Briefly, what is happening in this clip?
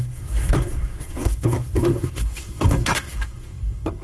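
Irregular metallic clicks, clinks and taps as screws are taken out and metal parts of an Alesis Midiverb effects unit are handled during disassembly.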